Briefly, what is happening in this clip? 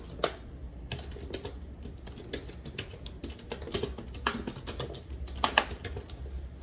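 Typing on a computer keyboard: quick, irregular key clicks with occasional louder strokes, over a faint low hum.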